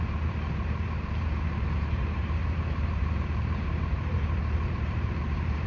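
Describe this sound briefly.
Steady low hum of an idling engine.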